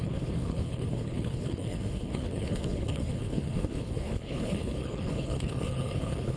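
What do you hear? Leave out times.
A 2010 Kawasaki ER-6N's 649cc parallel-twin engine idles just after starting.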